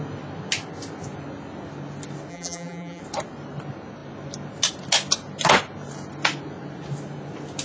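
A series of sharp, irregular clicks and taps, the loudest few bunched together about four and a half to five and a half seconds in, over a faint steady low hum.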